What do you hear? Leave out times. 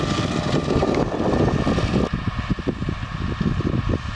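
Tractor engine running steadily under load as it pulls a precision maize planter across the field.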